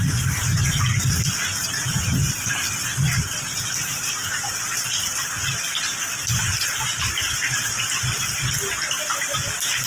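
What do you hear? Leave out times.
Steady rain falling, a continuous hiss with scattered drips.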